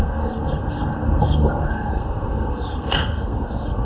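A golf club strikes a golf ball once, a single sharp click about three seconds in, under steady bird chirping.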